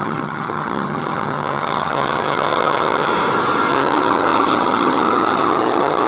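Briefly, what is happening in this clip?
Airliner engines passing by: a steady rush with a whine that slowly falls in pitch.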